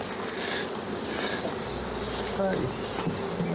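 Honeybees buzzing around an open hive, with single bees droning close past now and then. There is one light knock a little over two and a half seconds in.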